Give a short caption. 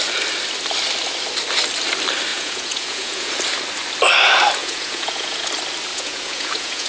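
Water poured from a collapsible fishing bucket onto a carp on the unhooking mat.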